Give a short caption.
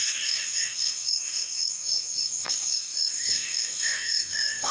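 Rainforest animal chorus.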